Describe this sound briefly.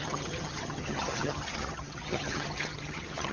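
Paddle blades dipping and splashing in the water beside an inflatable packraft, as a steady run of small splashes, with wind buffeting the microphone.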